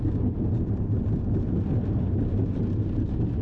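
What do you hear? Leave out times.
Family roller coaster car running along steel track.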